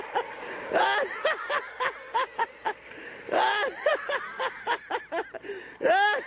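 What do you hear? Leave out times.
People laughing and whooping: rapid bursts of laughter throughout.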